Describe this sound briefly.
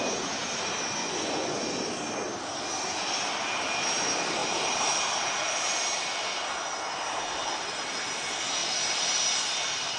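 Twin General Electric F404 turbofans of an F/A-18D Hornet taxiing: a steady jet whine with thin high-pitched tones over a rush of exhaust noise.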